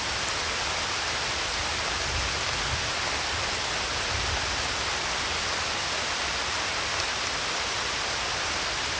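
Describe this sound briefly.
A steady, even rushing noise like pink noise, hissy on top with a low rumble beneath.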